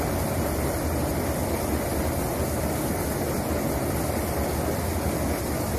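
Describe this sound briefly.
Brush-roller root-vegetable washing machine running steadily with carrots on it: a constant motor drone under the rolling brushes and the carrots tumbling over them.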